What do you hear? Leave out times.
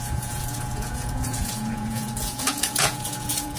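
Light handling sounds of a metal spoon spreading cheese spread on bread: faint scrapes and a few small clicks.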